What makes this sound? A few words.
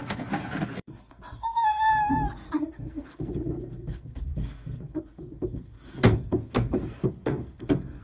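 cat flap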